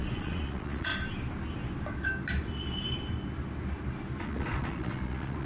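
Metal serving spoon clinking against ceramic serving bowls and plates while food is dished out: a handful of sharp, short clinks, one about a second in, two close together around two and a half seconds, and one near the end.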